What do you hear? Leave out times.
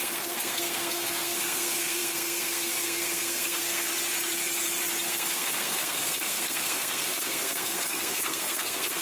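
Double-layer napkin folding machine running at speed: a continuous fast mechanical clatter with a steady hum.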